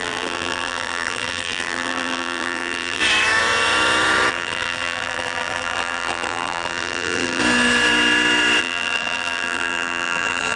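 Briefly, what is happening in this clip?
Freya 90 nitro model helicopter flying aerobatics: its glow engine and rotor blades run continuously, the pitch rising and falling over and over as it manoeuvres.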